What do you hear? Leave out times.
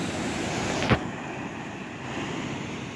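Sea surf breaking and washing up a sandy beach, with gusty wind buffeting the microphone.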